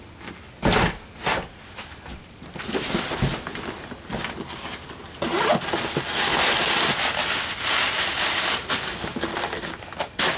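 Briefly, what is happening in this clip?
Handbags being unwrapped and handled: crinkling and rustling of plastic and paper packing in irregular stretches.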